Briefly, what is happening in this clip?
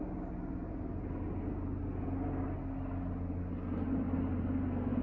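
Helicopter flying over, a steady low rumble that grows gradually louder.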